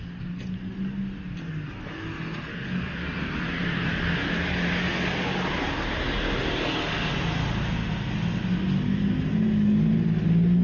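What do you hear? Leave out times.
Small motor scooter riding towards and past close by.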